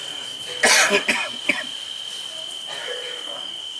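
A man coughs once, sharply, close to the microphone about a second in, followed by a little throat clearing.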